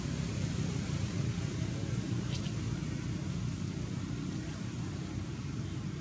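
Steady low rumbling background noise, with a brief faint high sound about two and a half seconds in.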